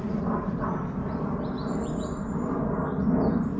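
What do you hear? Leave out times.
Outdoor ambience: small birds chirping now and then over a steady low rumble.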